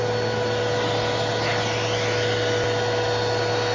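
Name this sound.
vacuum cleaner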